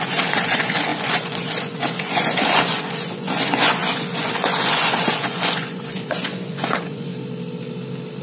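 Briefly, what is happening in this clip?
A white plastic courier mailer bag is torn open and crinkled by hand.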